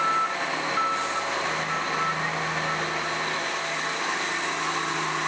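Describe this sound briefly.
Iveco front-lift garbage truck's diesel engine running steadily as the truck reverses.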